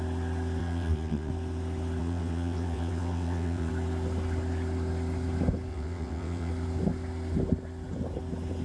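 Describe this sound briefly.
An engine running at a steady speed.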